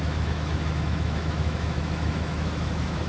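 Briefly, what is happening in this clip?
Vermeer TG 400 tub grinder running steadily under load, its 425 hp CAT 3406 diesel engine driving the mill as it grinds wood waste into mulch. A loud, constant machine drone with a deep engine tone.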